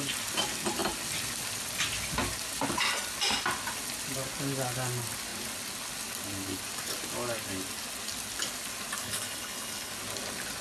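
Chopped onions frying in hot mustard oil in a kadhai, a steady sizzle, with a spoon stirring them around the pan. About two and a half to three and a half seconds in, the spoon clacks and scrapes sharply against the pan several times.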